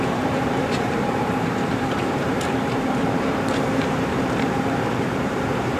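Steady drone of a Great Lakes bulk freighter's diesel engines and machinery as it passes close by: an even rumble with a steady low hum and a fainter higher tone.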